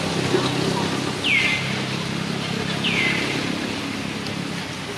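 Two faint, high-pitched calls about a second and a half apart, each sliding quickly down in pitch and then holding briefly, over a faint steady low hum.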